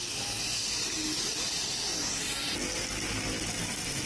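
Fish fillets sizzling in a hot oiled grill pan just after being flipped, a steady hiss that drops sharply in level a little over halfway through.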